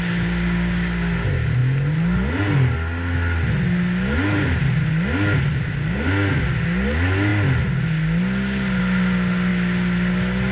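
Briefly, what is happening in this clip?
Yamaha Wave Venture 1100's three-cylinder two-stroke engine running under way, its revs rising and falling several times in quick succession in the first part.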